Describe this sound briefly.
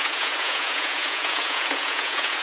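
Steady forest rain: an even hiss of falling rain with scattered louder drops, thin and without any low rumble.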